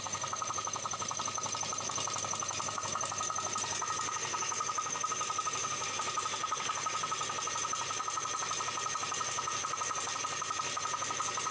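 Belt-driven piston air compressor running steadily, with a fast, even pulsing and a steady high whine, cutting off suddenly at the end.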